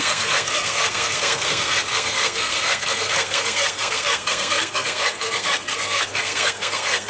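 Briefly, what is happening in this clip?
Skoda Superb petrol engine cranked over steadily on its starter motor, with an even, rhythmic pulse, during a dry compression test with a gauge in one spark plug hole.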